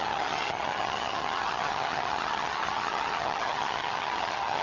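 Stadium crowd at a cricket match, a steady, unbroken din with no individual voices standing out.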